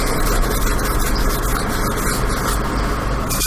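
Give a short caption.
Paintbrush scrubbing acrylic paint onto paper in quick, repeated strokes, a continuous scratchy brushing.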